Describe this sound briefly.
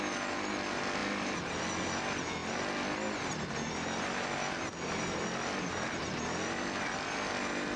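Kawasaki Brute Force ATV engine running under way, its pitch rising and falling as the throttle is opened and eased. It runs over a steady rush of wind and tyre noise.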